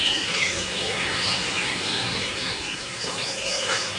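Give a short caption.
Outdoor rural ambience of many small birds chirping and calling over a steady background hiss.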